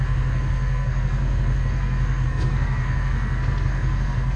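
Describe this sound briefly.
Bucket truck's engine running steadily with a constant hum.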